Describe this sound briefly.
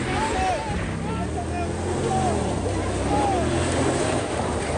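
Pickup truck engine revving, its pitch rising and falling as the truck drives around on loose dirt, with people whooping in the background.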